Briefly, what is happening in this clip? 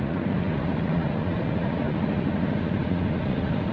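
Steady running noise of a moving express train heard from inside a sleeper coach, strongest as a low hum.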